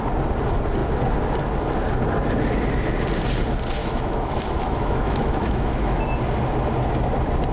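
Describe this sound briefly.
Tornado wind and rain.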